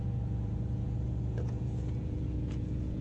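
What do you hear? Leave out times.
Small outboard motor running steadily at low throttle.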